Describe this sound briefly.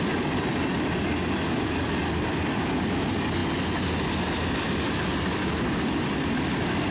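Tank cars of a Canadian National manifest freight train rolling past close by: a steady, loud rumble of steel wheels on the rails.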